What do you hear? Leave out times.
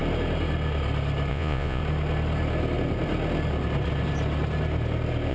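Massey Ferguson 590 tractor's four-cylinder diesel engine running steadily, heard from inside the cab.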